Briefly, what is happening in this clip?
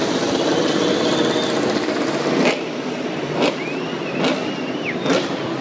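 Many MotoGP race bikes' engines running together on the starting grid, a loud steady idle with revving.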